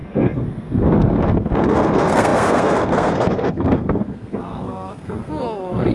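Wind buffeting the microphone in heavy gusts, loudest through the middle. Near the end a sheep gives a short, quavering bleat.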